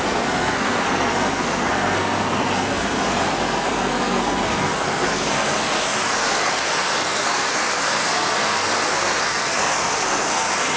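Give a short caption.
Steady loud rush of churning wake water behind a waterjet-driven CityCat river ferry running at speed. The low hum of its engines sits underneath, with wind buffeting the microphone.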